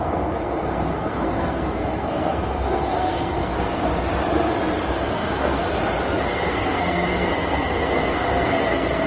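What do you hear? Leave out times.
São Paulo Metro Line 2 train moving at the platform.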